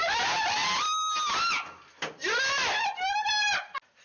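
High-pitched panicked screaming in two long screams. The second begins a little after two seconds in and breaks into a shaky warble before it ends.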